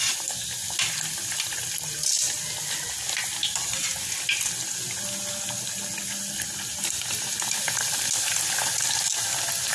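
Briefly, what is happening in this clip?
Breaded tuna pie deep-frying in hot oil in a stainless steel pot: steady sizzling with frequent sharp pops and crackles, starting as the pie goes into the oil.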